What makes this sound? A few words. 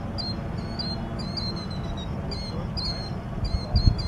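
gyroplane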